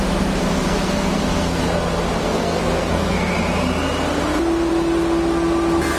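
Wood planing machine running with a steady mechanical hum. Its tone rises in pitch about three and a half to four and a half seconds in, then holds steady.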